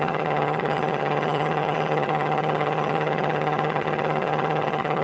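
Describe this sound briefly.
Film projector running: a steady mechanical whir with a constant whine and hiss that does not change.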